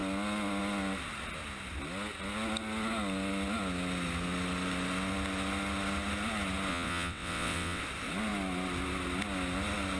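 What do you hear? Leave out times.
Honda CRF250R's single-cylinder four-stroke engine revving under hard riding, its pitch climbing and dropping again and again as the rider works the throttle and gears.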